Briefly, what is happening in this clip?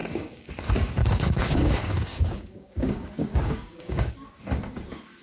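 Handling noise from a phone being moved about in the hand: irregular bumps and rustles, with a couple of short lulls.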